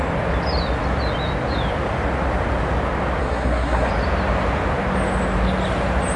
highway, birds, wind in trees, river
metro, nature, car, truck, ambulance
France métropolitaine, France, 8 November